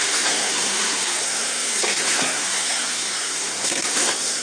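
Horizontal flow-wrap bearing packing machine running: a steady mechanical whirr with short bursts of clicking and clatter every second or so, the loudest about four seconds in.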